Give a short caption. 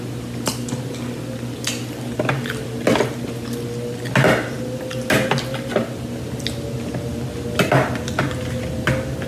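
Close-miked chewing of a mouthful of seafood boil.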